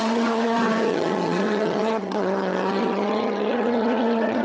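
Two street cars' engines held at high revs as they launch hard off a drag strip start line and accelerate away side by side, with a short break in the sound about two seconds in.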